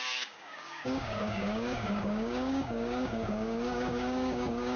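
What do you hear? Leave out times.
Mazda RX-7 FD drift cars on the throttle through slides, the engine note rising and falling over the hiss and squeal of spinning rear tyres.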